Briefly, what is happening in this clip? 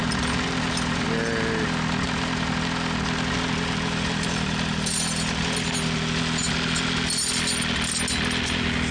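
Snowmobile engine idling steadily.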